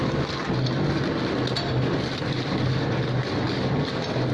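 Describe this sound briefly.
Industrial shredder running under load, its cutters chewing up packaging: a dense, steady crackling grind over a motor hum, with three sharp cracks as pieces snap in the cutters.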